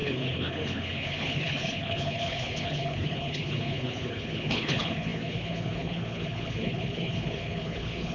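Steady engine rumble of slow-moving road traffic, with a few faint knocks.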